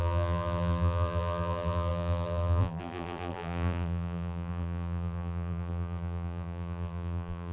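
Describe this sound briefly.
Truck engine running, loud with a heavy low hum.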